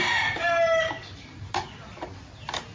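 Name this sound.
rooster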